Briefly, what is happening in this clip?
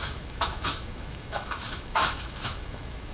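A string of light clicks and taps, about ten of them at uneven intervals, from something small being handled by hand.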